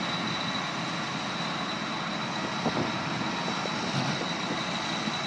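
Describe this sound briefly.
Heavy diesel machinery running steadily as a high-dump cart's hydraulics raise its hopper over a semi-trailer.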